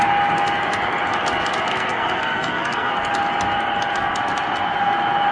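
O-gauge model passenger cars rolling along three-rail track: a steady rolling rumble with quick, uneven clicking of the wheels over rail joints and switch points, and a steady high hum that fades in the middle and comes back.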